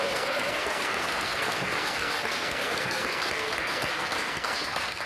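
Audience applauding, a steady dense clatter of many hands that cuts off suddenly near the end.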